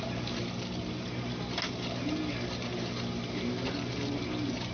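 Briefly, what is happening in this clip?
Aquarium water circulation.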